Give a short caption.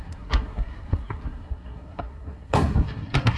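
Aerial firework shells bursting in quick succession: sharp booms, each trailing a low rumble, coming in dense volleys that swell and ease off.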